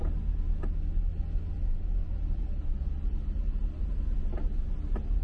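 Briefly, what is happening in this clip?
Steady low rumble of a vehicle heard from inside the cabin while driving on a rain-wet road.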